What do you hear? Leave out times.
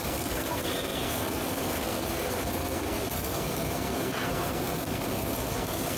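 Chopped onion and capsicum sizzling in a hot wok.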